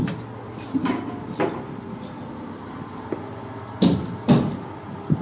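Scattered knocks and thuds on the wooden frame and floor of a house under construction, over a low steady hum that fades out about four seconds in. The loudest are two knocks half a second apart near the end.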